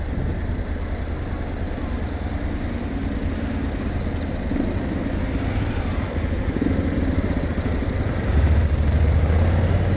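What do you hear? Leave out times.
Honda Integra's parallel-twin engine running under way, with wind rushing over the camera microphone.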